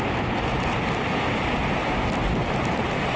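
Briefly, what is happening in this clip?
King-tide surf rushing and breaking around the pilings of a building over a river mouth: a steady wash of churning water.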